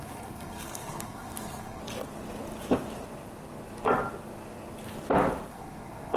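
Silicone spatula scooping soft almond-paste filling out of a glass mixing bowl into a ceramic ramekin, with four sharp knocks of the spatula against the dishes, about one a second, the fourth-last loudest.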